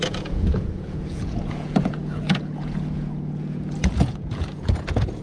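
A landing net holding a striped bass being swung aboard a jon boat: a string of sharp knocks and clatters as the net's frame, handle and the fish hit the boat's side and deck. A steady low hum runs underneath.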